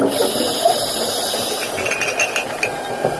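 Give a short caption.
Scuba regulator breathing underwater, heard through a camera's underwater housing.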